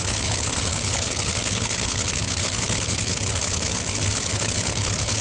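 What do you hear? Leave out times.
Supercharged nitromethane Funny Car engines idling at the starting line: a loud, steady, rough running without revving.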